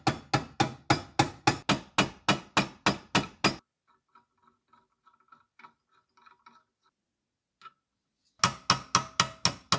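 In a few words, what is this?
hammer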